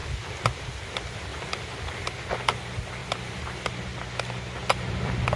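Footsteps on a woodland trail, sharp steps at a steady walking pace of about two a second, over a low steady hum that swells slightly near the end.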